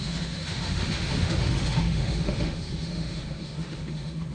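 Cable car cabin running down its cable, heard from inside the cabin: a steady low mechanical hum with a faint high whine over it, swelling louder about a second in and easing off toward the end.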